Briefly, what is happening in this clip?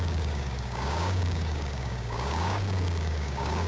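KrAZ crane truck's 14.9-litre V8 diesel engine running after 15 years standing.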